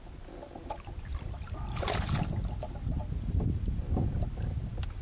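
Water lapping around a kayak and low wind rumble on the camera microphone, with a short burst of splashy noise about two seconds in and a few faint clicks.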